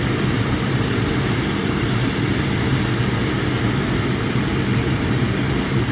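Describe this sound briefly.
Night insects trilling steadily in a high continuous tone.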